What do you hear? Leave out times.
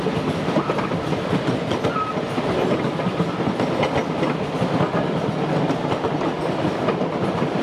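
Miniature railway train running along the track: a steady rumble of wheels with dense clicking and rattling over the rail joints, and a few brief faint squeaks.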